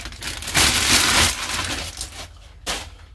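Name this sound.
plastic bag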